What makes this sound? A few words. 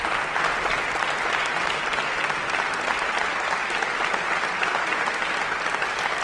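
applause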